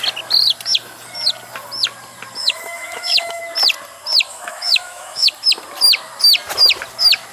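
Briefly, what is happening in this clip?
A box of week-old chicks peeping.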